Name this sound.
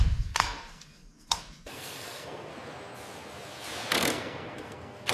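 power tools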